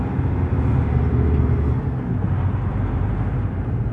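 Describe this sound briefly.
Engine and road noise from inside a moving vehicle, a steady low hum that swells a little mid-way.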